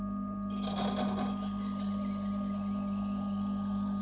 monheim, klappertorstr, fischräucherei - monheim, klappertorstr, fischräucherei, messer
schärfen eines messers am motorisiertem schleifstein
soundmap nrw - social ambiences - sound in public spaces - in & outdoor nearfield recordings
klappertorstr, fischräucherei weber